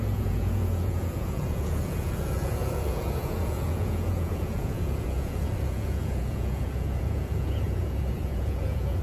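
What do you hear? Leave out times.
Airport apron shuttle bus running, heard from inside the passenger cabin: a steady low engine and road rumble.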